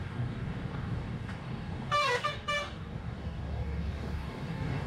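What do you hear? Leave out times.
Steady low rumble of road vehicles.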